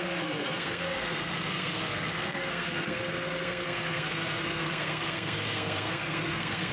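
Volvo EW130 wheeled excavator's diesel engine and hydraulics running steadily under digging load, with a whine that shifts in pitch as the boom and bucket move.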